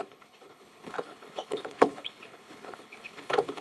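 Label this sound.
chicks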